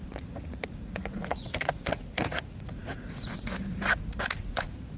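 Clear hard-plastic blister packaging being flexed and pried open by hand: irregular sharp clicks and crackles of the plastic, the loudest about halfway through and a few more near the end.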